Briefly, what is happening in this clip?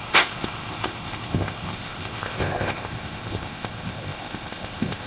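Shredded chicken and onion sizzling in oil in a large metal pan over a wood fire.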